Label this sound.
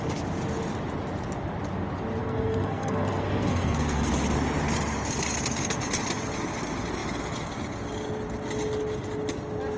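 traffic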